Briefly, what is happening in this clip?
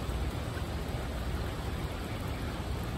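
Steady rain falling: an even hiss that holds at a constant level throughout.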